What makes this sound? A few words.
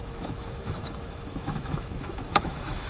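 cardboard box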